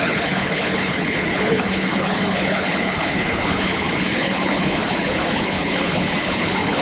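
Steady hum and whir of factory machinery, with a faint steady high-pitched tone running through it.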